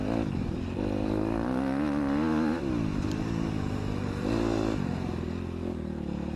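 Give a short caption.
KTM motocross bike's engine, heard close from the rider's helmet, revving up and dropping back over and over as it accelerates, shifts and rolls off.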